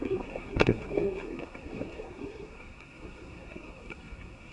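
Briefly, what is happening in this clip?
Underwater water noise heard through a submerged action camera: muffled sloshing and gurgling from the snorkeler's movement, with irregular sharp clicks and knocks and a faint steady whine underneath.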